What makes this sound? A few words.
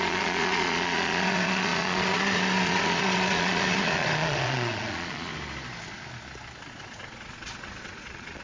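off-road vehicle engine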